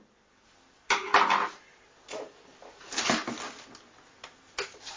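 Clattering and knocking of a speaker woofer and the hard plastic baffle of the speaker cabinet as the driver is handled and set down. It comes in a few separate bursts, with a couple of sharp clicks near the end.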